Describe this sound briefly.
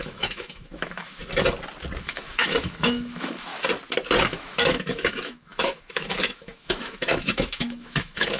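Shovel digging into dry, stony soil: a long run of irregular scrapes and knocks as the blade bites into the dirt and strikes stones.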